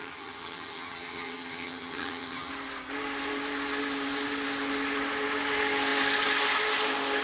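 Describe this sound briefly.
Union Pacific Big Boy 4014 steam locomotive's whistle blowing a long chord.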